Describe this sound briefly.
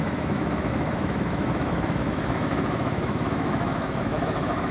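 Small petrol engine running steadily, belt-driving a dry coffee hulling machine and its blower fan.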